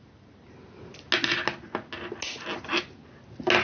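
Metal jewellery tools and steel choker wire being handled: irregular clinks, rubs and clicks, starting about a second in and running on for a couple of seconds.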